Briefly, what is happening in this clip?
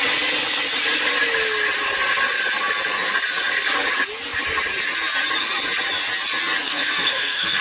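Parkside PWS 125 E4 angle grinder with a cut-off disc cutting through rusty steel: a loud, harsh hiss of the disc on metal, with the motor's pitch dipping and recovering as the disc bites.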